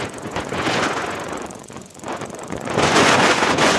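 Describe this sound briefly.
Strong, gusty wind buffeting the microphone.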